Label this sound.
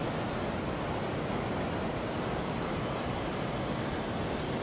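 creek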